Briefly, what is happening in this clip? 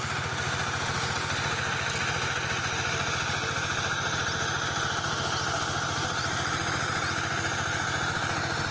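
Two-wheel power tiller's single-cylinder diesel engine running steadily under load as it drives a rotary tiller through the soil, growing slightly louder as the machine approaches.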